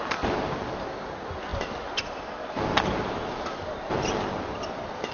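Badminton rally: several sharp racket-on-shuttlecock hits, roughly a second apart, over a faint steady arena background.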